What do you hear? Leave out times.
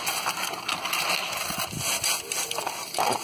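Hand wrench tightening a tapered drain plug in a WWII Jeep's cast-iron front differential: several short bursts of scraping and clicking.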